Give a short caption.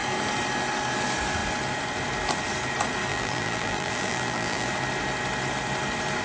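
Canon ink-tank printer running its first-time setup, its motors and pump whirring steadily to draw ink through the tubes, with a few light clicks.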